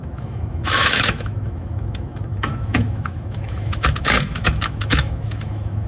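A small cordless power tool runs in a short burst about half a second in, driving in the wheel speed sensor's mounting bolt. Sharp clicks and knocks of the tool and metal parts follow, the loudest about four seconds in.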